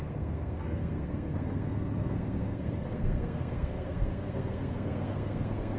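Harley-Davidson V-twin engine running steadily as the motorcycle rides along, heard from on the bike, with a low rumble and two brief louder bumps around the middle.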